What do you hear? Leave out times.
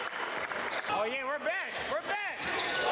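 Basketball play on a hardwood gym court.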